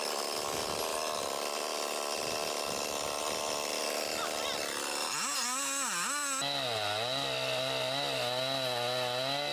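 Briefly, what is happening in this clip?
Gas chainsaw running steadily.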